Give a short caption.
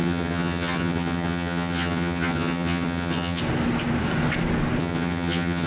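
Close-miked eating sounds: chewing with scattered sharp mouth and utensil clicks, irregular and a dozen or so, over a steady low hum.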